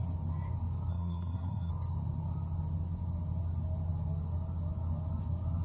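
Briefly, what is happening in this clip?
Steady, high-pitched insect drone in forest, unbroken throughout, over a low steady hum.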